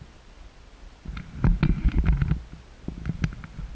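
Knocks and clicks of handling close to the microphone over a low rumble: a cluster of them about one and a half seconds in and a few weaker ones near the end.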